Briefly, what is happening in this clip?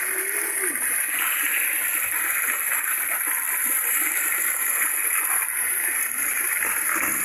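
Fountain jets splashing steadily into a stone basin.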